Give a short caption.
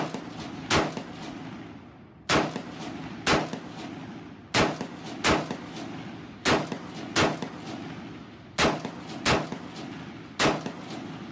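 Beretta ARX-100 5.56 mm rifle fired semi-automatically.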